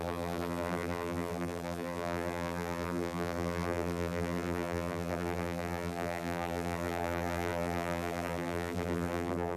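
Rough ocean surf: waves breaking and foaming water washing in, a steady rushing noise.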